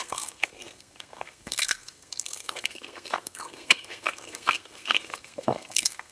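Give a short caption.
Close-miked chewing of a mouthful of Burger King Whopper cheeseburger, many small crackles and clicks.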